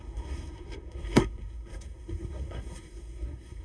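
A low steady rumble inside a car, with faint rustling as a person shifts across the seats and one sharp click or knock about one and a half seconds in.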